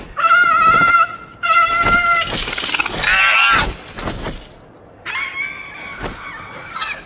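A young dragon screeching: a run of shrill, pitched cries about a second each, the longest and loudest near the middle, then softer cries near the end.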